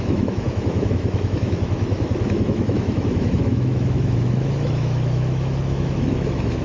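Off-road vehicle engine running steadily; about halfway through its pitch rises and holds for a couple of seconds, then eases back near the end.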